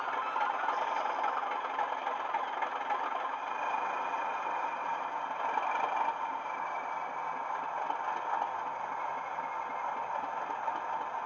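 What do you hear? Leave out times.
Sound-fitted Bachmann OO-gauge Class 37 model locomotive: its DCC decoder plays a Class 37 diesel engine running, through a pair of 20x20 mm megabass speakers.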